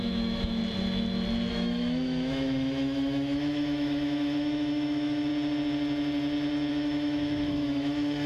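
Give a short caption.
Quadcopter's electric motors and propellers buzzing loudly, heard from the camera carried on the craft. The pitch shifts with the throttle.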